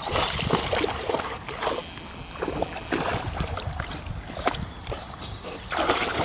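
Water splashing and sloshing irregularly as a dog wades through the shallow edge of a pond.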